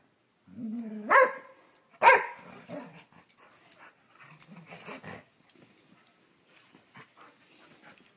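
Dogs play-fighting: a low growl rises into a sharp bark about a second in, a second, louder bark follows a second later, then quieter growls.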